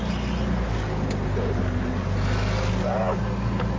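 The golf cart's swapped-in 6.5 horsepower single-cylinder small engine running steadily under load as the cart drives over rough, grassy ground, with a couple of sharp knocks from the cart over the bumps.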